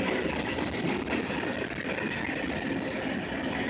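Freight train's covered hopper cars rolling past at close range: a steady, loud rumble and rattle of steel wheels on the rails.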